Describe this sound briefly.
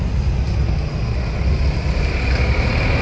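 A motor vehicle going by.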